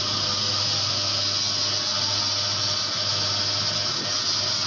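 Lely Astronaut A4 milking robot's machinery running: a steady low hum under a loud, even hiss of air.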